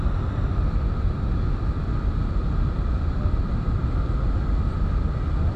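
Whitewater river rapids rushing: a loud, steady noise of churning water with a deep rumble.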